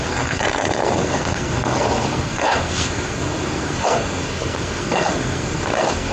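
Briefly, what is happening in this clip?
Pointed steel nib in an oblique pen holder scratching faintly across paper in quick writing strokes.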